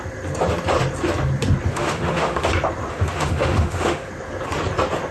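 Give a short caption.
Hoover H-Wash 350 front-loading washing machine tumbling a load of wet towels during its Cotton 60° wash: a low rumble from the turning drum, with uneven soft thuds as the towels drop, over a faint steady hum.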